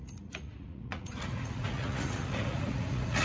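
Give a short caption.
Light metallic clicks and clinks as the revolver is handled.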